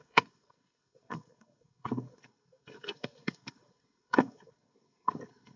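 The edge of a folded piece of cardboard being chopped against a painting board to print grass blades: a series of short sharp taps at irregular intervals, about one a second, with a quick cluster of them around the middle.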